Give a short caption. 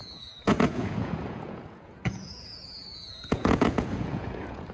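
Aerial fireworks display.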